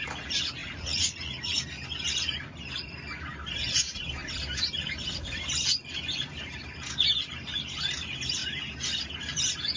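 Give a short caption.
Several green-cheeked conures chattering: a constant stream of short, high chirps and squawks overlapping one another.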